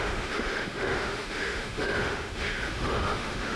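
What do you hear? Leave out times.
Mountain bike riding a forest trail: tyres rolling over dirt and roots with a steady rough rumble, and frequent knocks and rattles from the bike over bumps.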